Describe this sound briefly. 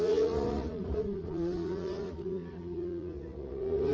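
Lancia Stratos HF Group 4's Ferrari Dino 2.4-litre V6, heard from inside the cockpit, accelerating through the gears.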